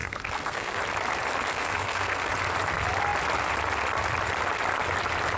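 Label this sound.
applause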